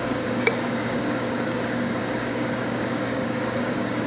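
Countertop air fryer running with a steady fan whir and a low hum. There is a single light click about two-thirds of a second in.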